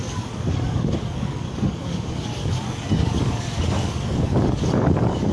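Strong typhoon wind buffeting the microphone, a steady low rumble over the hiss of heavy rain, gusting a little louder near the end.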